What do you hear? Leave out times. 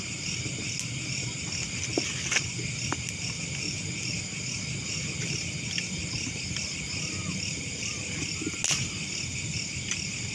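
Steady chorus of crickets, a high, finely pulsing trill. A few sharp clicks cut across it.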